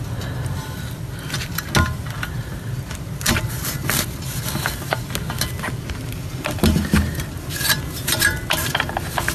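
Small metal clicks and rattles of a retaining clip being worked onto a shear pin on a snow blower's auger, with scattered handling knocks; the loudest clicks come about seven seconds in and in a quick run near the end.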